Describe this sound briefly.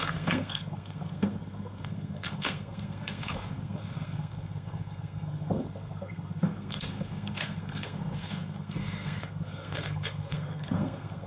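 Paper sticker sheets being handled and stickers peeled and pressed onto a planner page: scattered small clicks, taps and rustles. A steady low hum runs underneath.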